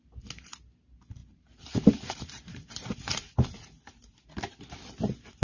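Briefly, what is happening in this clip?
Tarot cards being handled and gathered on a table.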